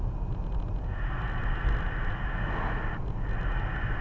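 Steady low road and engine rumble heard from inside a moving vehicle at highway speed. A hiss joins it about a second in and breaks off briefly near three seconds.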